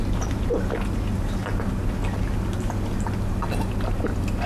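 A plastic water bottle's cap twisted off with a few small clicks, then gulps and swallows of water drunk from the bottle, over a steady low hum.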